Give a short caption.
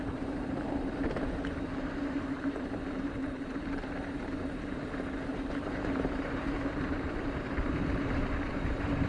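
Mountain bike rolling down a dirt trail: steady tyre noise over dirt and gravel with scattered knocks and rattles from the bike, over a constant low buzzing hum.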